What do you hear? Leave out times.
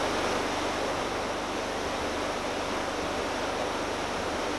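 Large old bench grinder, converted into a polishing machine with cloth buffing wheels, switched on and running at full speed. It makes a loud, steady whir of motor and air from the spinning wheels.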